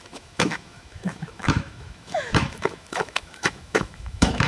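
Basketball being dribbled on an asphalt street: a bounce about once a second, with lighter taps in between.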